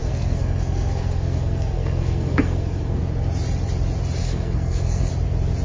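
Tomato plant leaves and stems rustling and crackling as tomatoes are picked by hand, with a brief click about two and a half seconds in, over a steady low hum.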